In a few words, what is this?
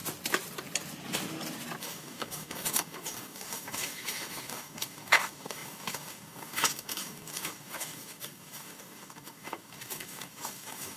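vegetation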